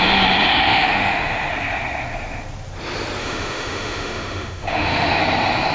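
A person breathing deeply and audibly: a long breath out, a quieter breath in from about two and a half seconds in, then another stronger breath from about four and a half seconds in.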